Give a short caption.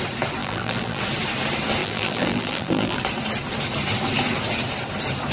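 Malai (milk cream) mixed with cold water being beaten by hand in a stainless steel bowl, a rapid, continuous stirring with the utensil scraping and clinking against the metal. This is the churning stage that splits the cream into butter and water for making ghee.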